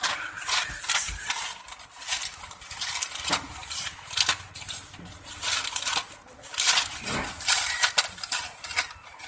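A cow chewing and pulling at a sheet of newspaper: faint, irregular crinkling and rustling of the paper.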